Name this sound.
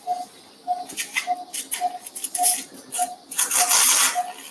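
surgical monitor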